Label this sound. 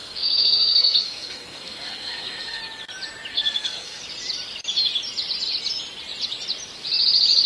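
wildlife chirping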